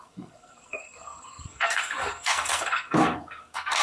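Thin strips of metal cut from tin cans being handled: a few short crinkles and rustles starting about two seconds in, with one sharper click about three seconds in.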